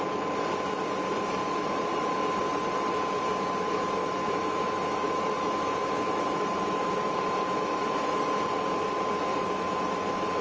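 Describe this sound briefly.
Saab 340B's General Electric CT7 turboprop engines heard from inside the cabin during the descent to landing.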